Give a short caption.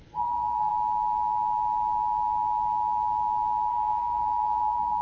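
Emergency Broadcast System Attention Signal.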